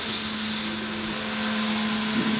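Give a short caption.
An electric motor running steadily without a break, a constant hum under a strong hiss, like a power tool left running.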